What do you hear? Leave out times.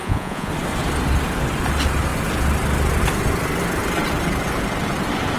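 Street traffic passing.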